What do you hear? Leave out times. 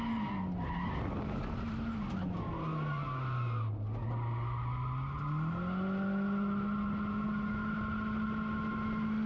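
Nissan 240SX's turbocharged SR20DET four-cylinder held at high revs through a drift, heard from inside the cabin, with tires squealing.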